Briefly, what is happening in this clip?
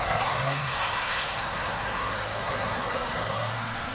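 Tatra trial truck's diesel engine working hard over rough ground, settling into a steady drone.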